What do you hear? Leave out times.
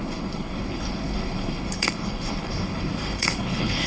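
Computer mouse clicking.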